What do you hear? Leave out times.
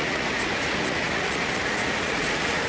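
Audi Q7 3.0 TDI V6 diesel pulling under load on a chassis dynamometer during a power run, its note creeping slowly up in pitch beneath a loud, steady rush of noise.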